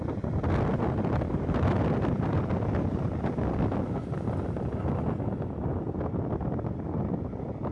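Mixed freight train of sliding-wall wagons and tank cars rolling past, a loud steady rumble of wheels on rail with many quick clacks, with wind on the microphone.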